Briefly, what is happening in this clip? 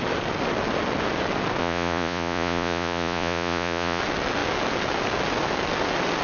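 Steady wind rush over the microphone of a camera riding on a moving motorcycle at speed, an even hiss with no clear engine note standing out.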